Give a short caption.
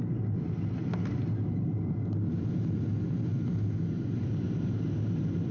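Cabin noise of a Boeing 777-200 climbing after takeoff, heard inside the cabin at a window seat: the engines and airflow make a loud, steady low drone.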